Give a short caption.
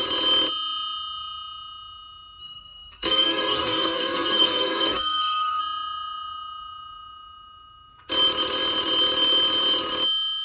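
Old-style desk telephone's bell ringing.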